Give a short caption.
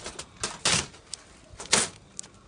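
Newspaper crinkling and rustling in scattered bursts on a wire-mesh cage trap.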